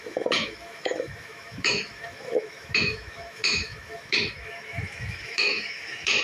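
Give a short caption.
Hand work on a carved wooden box.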